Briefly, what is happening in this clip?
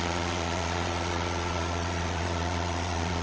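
The four-cylinder Kubota V1505 diesel of a TimberKing 2000 hydraulic sawmill running at a steady speed, with no breaks and only slight changes in its note.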